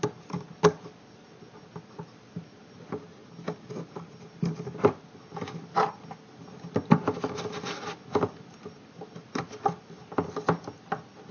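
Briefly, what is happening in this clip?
Handling noise from a metal KA-300 linear scale being moved about on a wooden tabletop: scattered clicks, scrapes and light metallic knocks.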